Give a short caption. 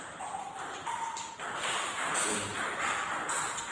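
Table tennis ball knocking: short hollow plastic clicks as it is tapped on rackets and bounces on the table.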